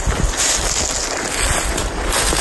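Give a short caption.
Footsteps crunching through dry leaf litter and brittle low brush at a steady walking pace.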